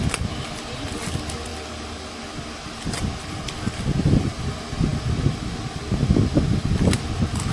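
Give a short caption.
Low, uneven rumble of moving air on the microphone, with a few brief crinkles of the plastic bags as bagged phone covers are handled.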